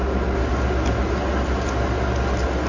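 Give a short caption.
Steady low machine hum and rushing noise throughout, with a few faint wet mouth clicks and lip smacks from chewing food.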